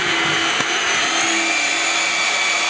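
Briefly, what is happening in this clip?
Electric hand mixer running, its beaters whirring through batter in a plastic bowl: a steady whine whose pitch wavers slightly as the load on the beaters changes.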